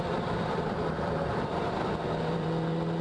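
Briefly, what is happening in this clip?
Caterham Seven's engine heard from the open cockpit at speed.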